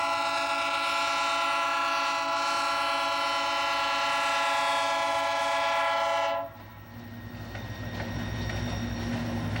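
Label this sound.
diesel locomotive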